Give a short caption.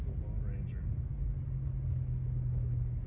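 Car interior noise while driving on a snowy road.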